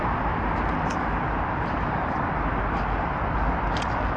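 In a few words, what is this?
road traffic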